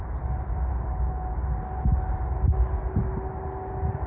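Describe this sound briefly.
Outdoor field ambience with a steady low rumble.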